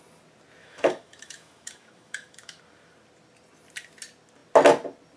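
Small clicks and ticks of hands working a utility knife on RG59 coax cable, cutting back and pulling off the PVC outer jacket. One sharp click comes about a second in, and a louder knock comes near the end.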